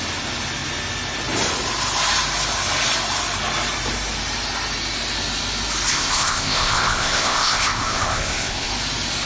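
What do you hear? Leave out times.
Single-side veneer beveling machine running: a steady low motor hum.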